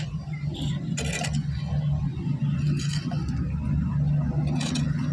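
Steel shovel blade scraping into and turning a heap of gritty potting-soil mix, a few short scrapes about every second and a half to two, over a steady low hum.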